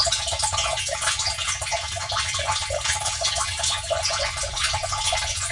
Luttons, UK - water butt filling ...
water butt filling ... dpa 4060s on pegs to Zoom H5 ... one water butt connected to another ...